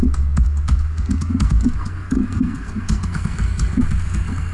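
Typing on a computer keyboard: quick, irregular keystrokes over a steady low hum.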